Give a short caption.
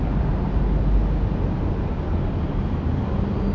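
Steady low rumble of city background noise, vehicles running.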